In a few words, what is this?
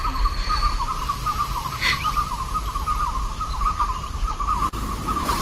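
wildlife chorus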